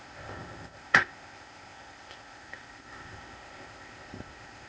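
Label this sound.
egg cracking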